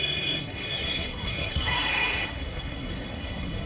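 Road traffic with vehicle horns honking: three quick high-pitched beeps, then one louder, lower horn blast of about half a second, over the steady low rumble of engines.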